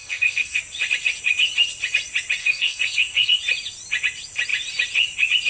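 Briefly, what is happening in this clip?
Small birds chirping rapidly and continuously in high, twittering runs, over a steady high insect drone.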